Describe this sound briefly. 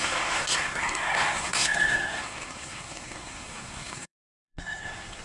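Pork cooking in coconut milk in a metal wok, with a steady sizzle. A metal spatula stirs it, clicking and scraping against the pan at times.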